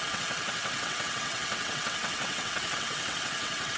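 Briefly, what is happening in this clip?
Apolo portable high-pressure (300 bar) PCP air compressor running steadily under load, pumping an air rifle up toward 300 bar, with the cooling fan of its built-in power supply running. A steady high tone sits over the machine noise.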